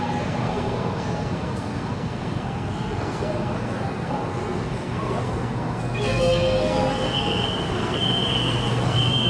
city noise subway station
Some city noise recorded in a not very busy subway station in Shenzhen, China.
automatic-door, broadcast, city-noise, field-recording, subway, train